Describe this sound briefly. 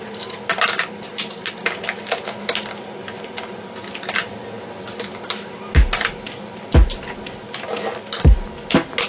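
Plastic makeup compacts and palettes clicking and clattering as they are handled and set into plastic drawer organizer trays.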